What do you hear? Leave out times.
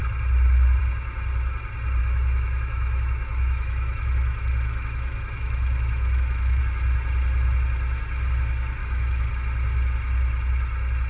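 ATV engine running steadily at low speed while the quad wades through deep water.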